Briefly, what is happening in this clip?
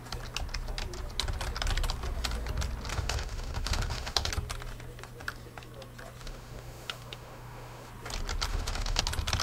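Computer keyboard being typed on.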